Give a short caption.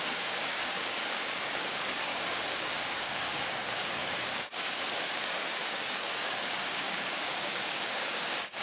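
Creek water rushing over rocks by a small waterfall: a steady, loud rush.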